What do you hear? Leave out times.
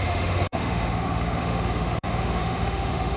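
Tractor diesel engine running steadily.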